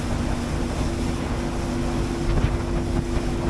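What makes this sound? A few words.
boat engine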